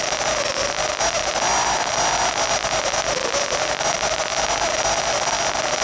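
Playback noise from blank videotape after the recording ends: a steady hiss with a wavering drone and a faint high whine, broken by frequent irregular crackling clicks.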